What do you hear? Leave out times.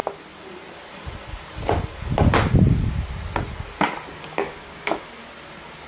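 Kitchen knife chopping long beans on a wooden cutting board.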